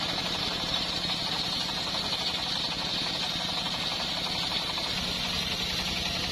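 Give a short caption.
Homemade engine-driven circular sawmill running steadily, its blade cutting lengthwise through a mahogany beam.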